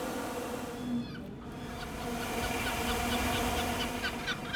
Cais do Sodré, Lisboa, Portugal - Vent pipes on peer
Air pushed through a vent pipe by the waves under the new pedestrian peer in Cais Do Sodre, Lisbon, Portugal. Background sounds of sea gulls, engine, people chatting. Originally, I thought it was a sound art piece as there are many of these vents singing on the peer, but Ive seen similar structures elsewhere. Recorded with a Zoom H5 with the standard XYH-5 head. Slight low frequency cut to remove excess wind noise and very light mastering.
12 February 2017